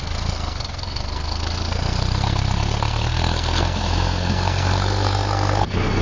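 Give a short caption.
Tractor engine running steadily.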